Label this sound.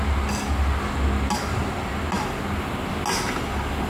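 spoon and bowl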